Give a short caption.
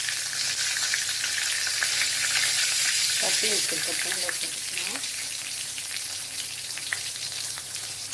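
Oil heating in a wok with faint scattered crackles.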